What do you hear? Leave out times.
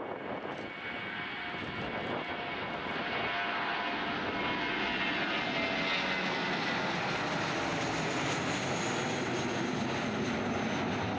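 Twin jet engines of an Airbus A320 at takeoff power as it climbs out overhead.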